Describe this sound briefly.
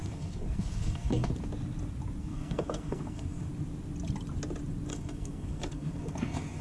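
Jumper cables being handled and clamped onto a boat battery under a carpeted hatch lid: scattered clicks and knocks.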